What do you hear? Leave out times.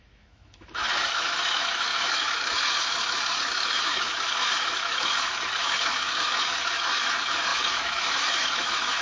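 Silent Scott's Deluxe manual reel mower, freshly sharpened by backlapping, pushed through thick grass: the spinning reel blades cut with a dense, fast-ticking whir.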